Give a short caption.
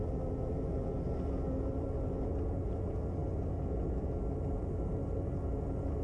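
Ride noise from a moving vehicle on a bike path.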